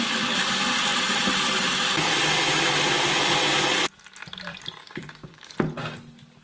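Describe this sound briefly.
Tap water running through a hose into a plastic watering can.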